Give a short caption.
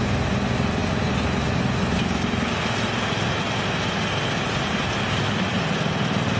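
YGX2113 drum wood chipper running, a loud steady hum under dense, rough machine noise.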